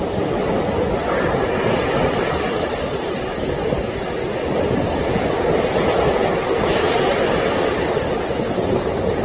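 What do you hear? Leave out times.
Heavy surf breaking on a sandy beach, a continuous wash of noise that swells and eases slightly, with strong wind buffeting the microphone.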